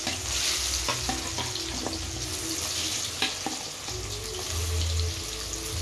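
Hot sesame oil sizzling steadily in a kadai as boiled amla (Indian gooseberry) pieces are slid in from a steel bowl with a slotted steel ladle. Scattered sharp clicks run through it.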